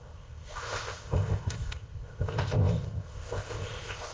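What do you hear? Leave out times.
Old 40-plus-year-old garage door sections being worked loose and moved.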